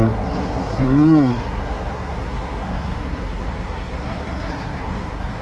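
Steady low background hum and hiss. About a second in there is one short voice-like sound that rises and falls in pitch.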